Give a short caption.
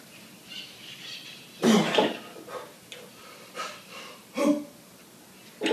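A weightlifter's sharp, forceful breaths and grunts in four short bursts.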